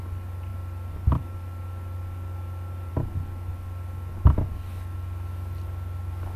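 A steady low electrical hum runs on the computer's microphone line. Three short mouse clicks cut through it about one, three and four seconds in.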